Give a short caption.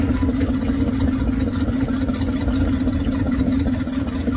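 An engine idling steadily, a low, even hum that does not rise or fall.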